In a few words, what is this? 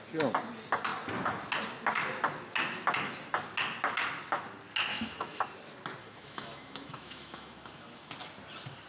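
table tennis ball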